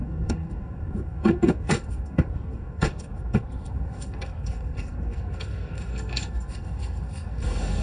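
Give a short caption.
Light metallic clicks and taps as an oil pan is set onto the engine block's gasket and its bolts are fitted by hand.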